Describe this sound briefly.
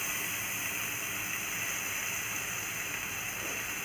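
Steady soft hiss of oil and spices still sizzling in a hot nonstick pan of fried green chillies with the gas turned off, easing slightly as the pan cools.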